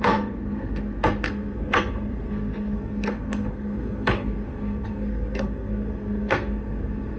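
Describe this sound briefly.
Sharp metallic clicks at irregular intervals, about eight in all, from a small wrench tightening a coaxial cable connector, over a steady low hum.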